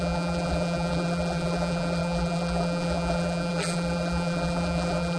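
A single sharp snip about three and a half seconds in, wire cutters cutting back a small brushless motor's lead wire, over a steady background hum.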